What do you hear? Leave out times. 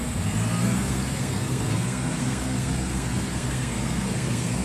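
Motor traffic from a convoy of cars and trucks: a steady, continuous hum of engines and road noise.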